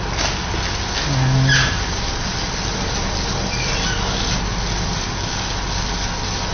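Corned beef sizzling steadily as it fries dry in a nonstick pan, with a few clicks and scrapes of a plastic spoon stirring it against the pan, the loudest about one and a half seconds in. The meat is being cooked down until its moisture is gone and it turns toasted.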